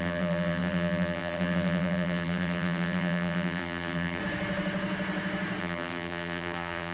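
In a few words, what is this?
metal lathe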